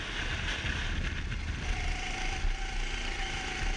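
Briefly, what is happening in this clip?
Racing go-kart engine running hard on a lap, its pitch repeatedly climbing as it accelerates and dropping back as it slows, under a steady rush of wind noise on the onboard microphone.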